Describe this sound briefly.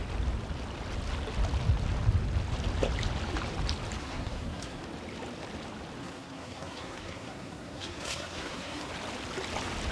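Outdoor seaside ambience.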